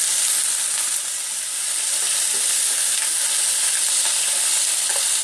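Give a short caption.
A few clicks of a utensil in a frying pan.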